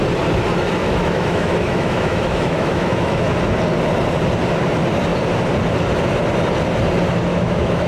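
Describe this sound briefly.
Kawasaki R211A subway car running along the track, heard from inside the car: a steady, even rumble of wheels on rail with a low hum underneath.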